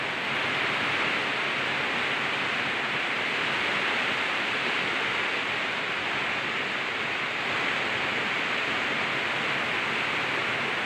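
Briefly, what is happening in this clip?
Muddy floodwater rushing and cascading down a rocky embankment in heavy rain: a loud, steady hiss of water.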